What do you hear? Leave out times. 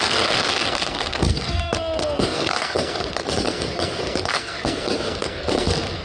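Consumer fireworks going off in rapid, irregular succession: a dense run of bangs and reports over continuous crackling from 200-gram cakes and aerial shells.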